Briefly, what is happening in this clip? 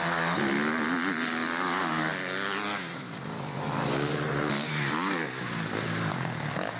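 Motocross bikes on a dirt track, their engines revving up and down again and again as riders accelerate, shift and ease off while they pass close by.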